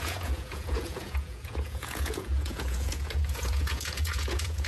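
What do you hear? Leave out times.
Small fish and prawns being shaken out of a nylon net and a basket trap into an aluminium bowl: an irregular patter of taps and clicks as they drop and flap against the metal, over a steady low rumble.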